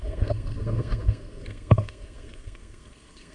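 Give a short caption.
Underwater sound picked up by a camera submerged in a rocky tidal pool.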